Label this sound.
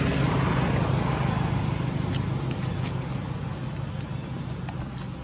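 vehicle engine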